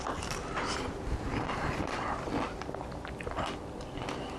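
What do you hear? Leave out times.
Pomegranate seeds being bitten out of a piece of the pod and chewed: a scatter of small, quiet crunches and clicks.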